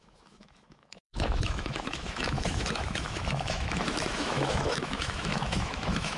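Footsteps crunching on sand and shells, a dense rhythmic run of crunches with a low rumble of wind on the microphone, starting abruptly about one and a half seconds in after near silence.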